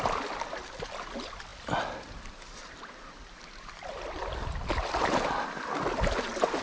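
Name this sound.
river water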